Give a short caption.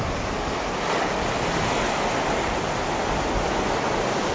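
Ocean surf breaking on a rocky shore, a continuous rush of waves and water spilling off flat rock ledges.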